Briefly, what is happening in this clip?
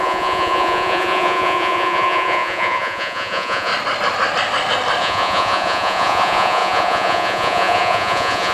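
O-gauge model steam trains rolling on garden track, their onboard sound systems playing Norfolk & Western steam-locomotive running sounds.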